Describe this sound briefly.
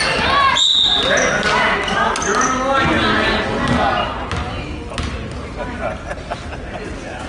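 A basketball dribbling and bouncing on a hardwood gym court, mixed with indistinct shouts from players and spectators, all echoing in a large gymnasium.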